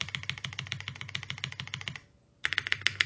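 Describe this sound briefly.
Typing on a Tomo custom mechanical keyboard with OPblack switches in a polycarbonate plate, O-ring mounted, with GMK keycaps.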